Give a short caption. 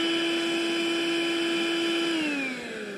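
18-volt cordless vacuum cleaner run in two short bursts.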